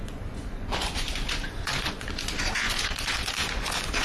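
Rapid clicking, clattering and rustling of plastic and small hardware being handled, starting about a second in and running densely on.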